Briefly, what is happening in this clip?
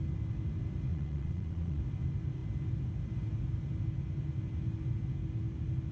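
Airliner cabin noise during the climb after takeoff.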